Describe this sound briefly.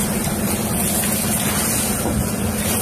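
A vehicle engine idling steadily, with cloth being handled close to the microphone and a few short clicks.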